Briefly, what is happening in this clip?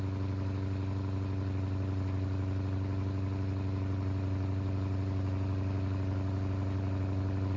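Chrysler 300 SRT8's HEMI V8 cold-starting at the exhaust tips.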